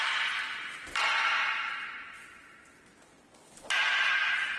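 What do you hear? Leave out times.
Wooden martial-arts staffs striking each other.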